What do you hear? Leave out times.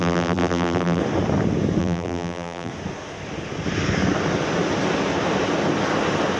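Surf breaking and washing up a sandy beach, with a strong wind buffeting the microphone.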